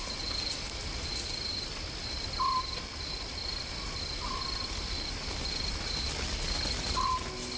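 A bird's short call, a single note with a slight downward slur, heard four times a few seconds apart, over insects chirping in a steady pulsing rhythm of about two chirps a second.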